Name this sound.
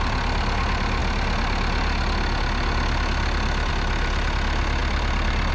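tractor engine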